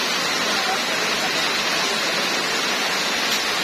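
Heavy rain pouring steadily onto puddled ground: a dense, even wash of drops splashing into standing water, with no letup.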